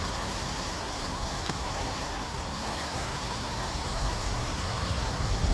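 Fountain water splashing steadily as a row of spouts pours into a stone basin. A low rumble grows louder in the second half.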